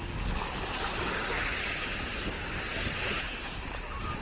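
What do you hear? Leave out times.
Small Baltic Sea waves lapping and washing up on a sandy shore in irregular surges, with wind rumbling on the microphone.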